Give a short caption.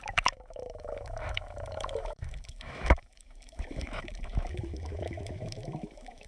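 Water sloshing and gurgling.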